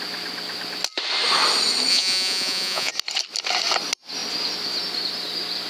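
FX Impact .22 PCP air rifle firing one sharp crack about half a second in, followed around two and a half seconds in by a quick run of clicks and knocks, over a steady high-pitched insect hum.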